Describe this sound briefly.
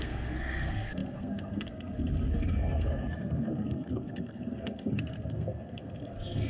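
Muffled underwater noise picked up by a camera in its waterproof housing.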